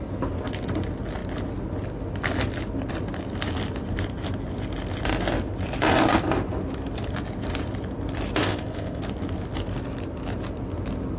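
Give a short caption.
Clear plastic bag crinkling as hands handle and open it, in a stream of short rustles.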